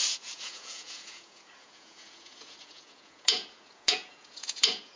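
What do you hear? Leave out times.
Sharp metallic clicks from a torque wrench and socket on the lower control arm's subframe mounting bolts as they are tightened to torque, coming irregularly and often in quick pairs, with a few brief rustles in between.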